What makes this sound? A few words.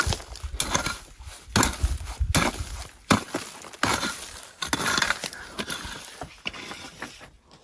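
pickaxe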